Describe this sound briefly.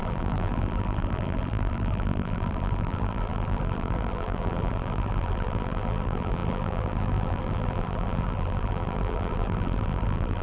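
Electric train running steadily along the line, heard from the driver's cab: a continuous rumble of wheels on rail and air noise, with several steady tones above it.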